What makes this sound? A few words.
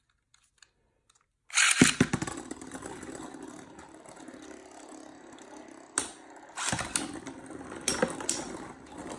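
spinning top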